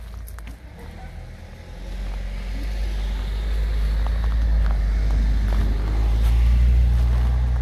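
Low engine rumble of a motor vehicle close by, coming in about one and a half seconds in and growing louder toward the end.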